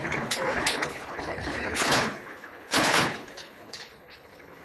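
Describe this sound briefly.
M240 belt-fed 7.62 mm machine gun fired from inside a room.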